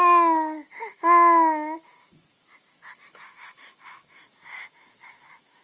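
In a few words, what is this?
baby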